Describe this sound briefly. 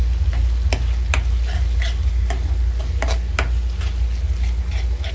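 A spoon stirring the cooked tomato-and-spice gravy in a pan.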